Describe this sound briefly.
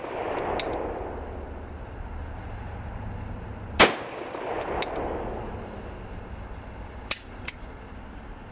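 Nagant M1895 revolver firing 7.62×38mmR Nagant rounds.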